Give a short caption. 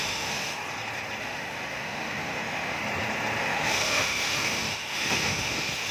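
Table saw ripping planks lengthwise.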